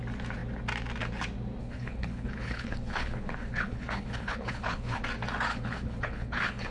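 Scissors cutting through a sheet of paper pattern: a quick, irregular run of snips, with the paper rustling and scraping against the blades.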